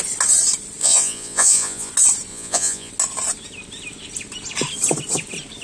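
Metal spatula scraping and clinking against an iron karahi (wok) as fried bitter gourd and fish are scraped out into a steel bowl: about six sharp strokes a little over half a second apart, then softer clatter as the pan is set down. A steady sizzle of hot oil runs underneath.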